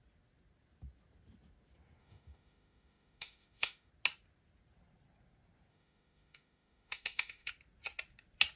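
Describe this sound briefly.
Small sharp metallic clicks and clinks of a folding knife being handled during reassembly: steel blade, brass scales, screws and a small screwdriver. They come in scattered clusters.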